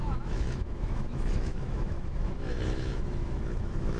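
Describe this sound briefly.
Steady engine and road noise heard inside the cabin of a Ford Focus 2.0 cruising on a paved road, with faint voices now and then.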